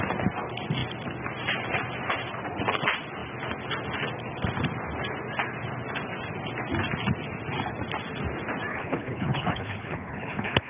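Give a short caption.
Steady hiss of a poor-quality meeting-room recording, scattered with frequent small clicks and rustles.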